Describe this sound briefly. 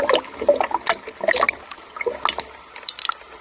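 Water sloshing and gurgling around a submerged camera as a diver swims just below the surface, heard muffled and crackly through the water.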